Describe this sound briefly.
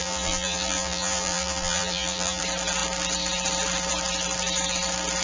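Steady electrical mains hum and buzz with hiss, unchanging throughout.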